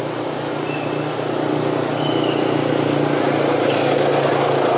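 A distant engine droning steadily, growing louder toward the end, with a few short high chirps over it.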